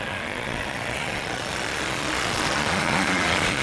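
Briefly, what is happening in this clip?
Engine noise.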